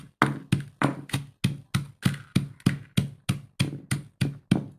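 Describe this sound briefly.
Stone pestle pounding dry grains in a stone mortar.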